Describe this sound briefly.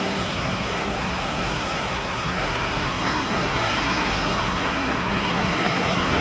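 Twin-engine turboprop floatplane running as it moves across the water, a steady propeller and engine drone with several held tones.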